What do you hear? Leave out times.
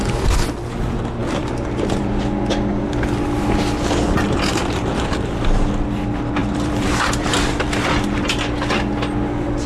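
A hand truck loaded with cases of bottled drinks is maneuvered through a cramped storeroom, its metal frame and the cases knocking and rattling.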